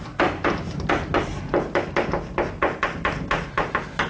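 Chalk writing on a blackboard: an irregular run of short taps and scrapes, several a second, as the chalk strikes and drags across the board.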